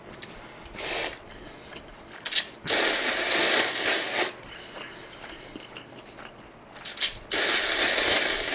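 A man slurping mouthfuls of spicy makguksu buckwheat noodles, in two long rasping slurps of about a second and a half each, with shorter slurps before them.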